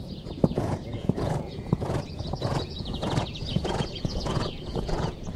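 A dressage horse cantering on a sand arena: its hooves strike the soft footing in a steady, repeating stride rhythm.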